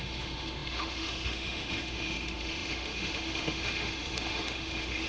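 Semi truck's diesel engine idling, a steady low rumble with a constant hum, heard from inside the cab.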